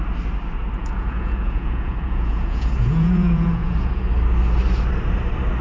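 Car engine and road rumble heard from inside the cabin as the car moves slowly while parking.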